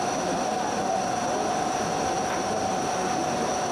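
CNC turret machine cutting a metal part with a rotating tool under flood coolant: a steady high whine over a continuous hiss of coolant spray and cutting.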